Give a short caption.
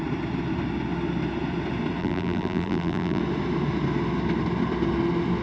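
A tracked rice combine harvester's engine and machinery running steadily while it harvests.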